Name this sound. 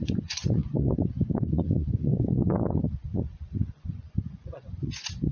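shotgun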